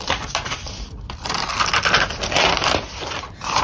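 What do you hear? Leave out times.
Thin protective wrap on a new iPad Air being peeled off and handled: crinkling and crackling.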